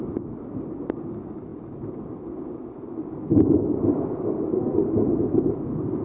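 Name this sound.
rainstorm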